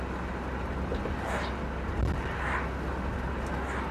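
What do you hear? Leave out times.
Van driving along the road, heard from inside the cabin: a steady low engine and road rumble.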